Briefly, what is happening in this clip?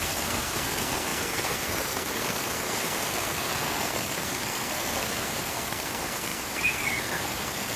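Floodwater rushing down a street, a steady rushing noise.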